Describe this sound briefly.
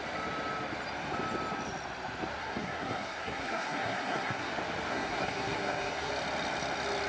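Heavy earthmoving machinery's diesel engine running steadily.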